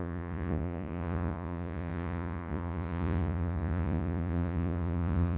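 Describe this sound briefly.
Twin Rolls-Royce Trent XWB turbofans of an Airbus A350-1000 at takeoff thrust, running as a steady jet rumble heard from behind the aircraft on its takeoff roll.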